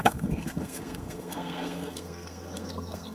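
A single loud thump just after the start, then light clicks and rustling over a faint low steady hum.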